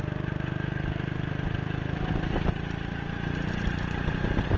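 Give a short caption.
Go-kart engine running at speed on track.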